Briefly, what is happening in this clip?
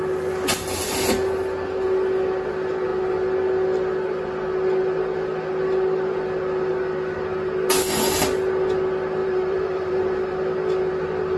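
MIG welder arc crackling and hissing steadily as weld is built up on the head of a rusted, seized blade screw to heat it and give something to grip, over a steady hum. Four brief louder hisses come through it, spread across the run.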